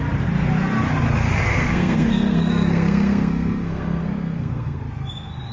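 A motor vehicle's engine passing close by, getting louder to a peak a little past two seconds in and then fading away, over steady street noise.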